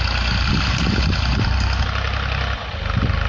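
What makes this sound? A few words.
tractor engine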